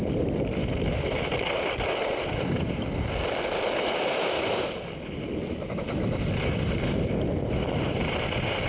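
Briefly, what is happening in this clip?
Wind rushing over the camera's microphone during a fast ski descent, mixed with skis sliding on groomed snow.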